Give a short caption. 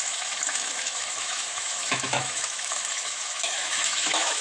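Diced potatoes sizzling steadily in hot oil in a pan.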